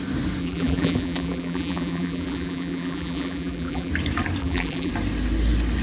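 Pour-over coffee poured from a glass flask carafe into a small ceramic cup, a steady trickle of liquid, with a light knock about a second in.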